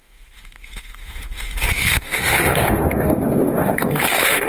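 A jump from a tree into water: a rising rush of air over the microphone during the fall, a splash about two seconds in, then loud churning and bubbling water around the submerged camera.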